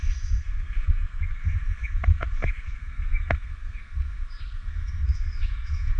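Birds chirping and calling: scattered sharp chirps and a few short downward-sliding whistles about four and a half and five and a half seconds in, over a steady low rumble.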